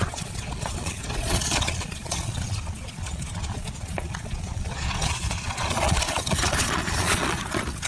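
Advancing basaltic lava flow: chunks of its cooling crust clinking and tinkling against each other in an irregular crackle of small sharp clicks, thickest about four and a half to seven and a half seconds in, over a low steady rumble.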